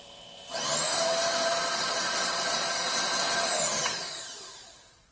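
Newly installed X-axis power feed on a Bridgeport-type milling machine driving the table. After a click, the motor runs quietly, then about half a second in it jumps to a loud steady high whine, as in rapid traverse, for about three seconds. It then winds down with a falling pitch and stops.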